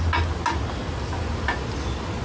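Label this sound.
cam bearing tool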